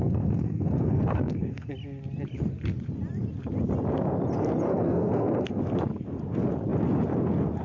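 Wind rumbling and buffeting on a phone microphone outdoors, heaviest in the second half, with a brief human voice about two seconds in.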